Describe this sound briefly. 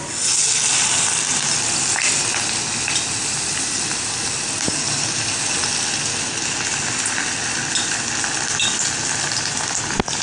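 Batter-coated chicken lollipops deep-frying in hot oil in an iron kadai.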